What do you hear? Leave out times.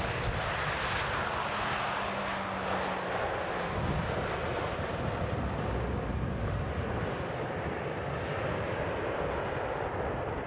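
Boeing 737-800 jet engines on landing.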